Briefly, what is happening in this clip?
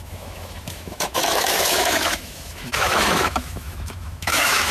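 Snow shovel blade scraping snow off a concrete sidewalk.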